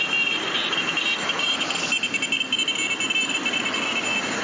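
Street traffic: motorcycles and cars passing on a town road, a continuous mix of engine and tyre noise with a steady high-pitched whine above it.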